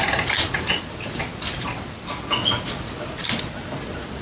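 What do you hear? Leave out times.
A small finch pecking and nibbling at food in a glass bowl: irregular clicks and taps of its beak on the glass and the food, with short high chirps now and then.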